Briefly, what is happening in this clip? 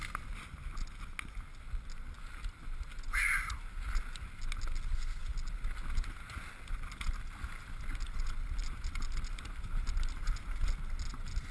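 Turner downhill mountain bike ridden fast down a dirt trail, heard from a camera on the rider: wind buffeting the microphone as a steady low rumble, with constant rattling and clicking from the bike and mount over the bumps.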